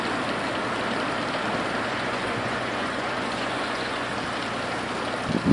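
Steady hiss of heavy rain and wind, with a brief gust buffeting the microphone about five and a half seconds in.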